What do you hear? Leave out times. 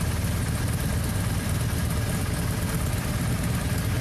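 Engines of a group of touring motorcycles running at low speed.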